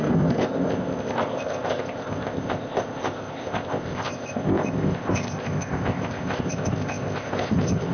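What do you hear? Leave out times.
Narrow-gauge heritage train coaches running along the line, a steady rumble with wheels clicking and clattering over the rail joints.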